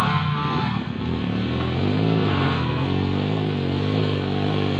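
Dirt bike engine running on a muddy trail, its revs rising and falling unevenly, getting slightly louder about two seconds in.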